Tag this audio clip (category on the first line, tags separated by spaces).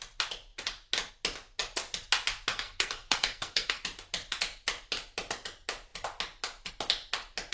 Sound effects > Human sounds and actions
Applaud Applauding Applause AV2 clap clapping FR-AV2 individual indoor NT5 person Rode solo Solo-crowd Tascam XY